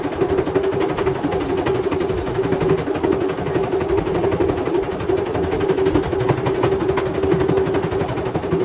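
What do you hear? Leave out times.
CNY portable embroidery machine stitching a design at speed.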